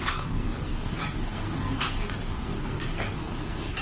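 Light plastic clicks, roughly one a second, as a toy drone's remote controller is handled and unfolded.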